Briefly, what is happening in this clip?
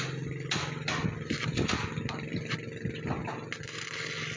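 Tools knocking and scraping on corrugated steel deck sheets over a steady engine hum.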